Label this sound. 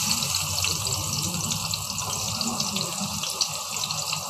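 frying food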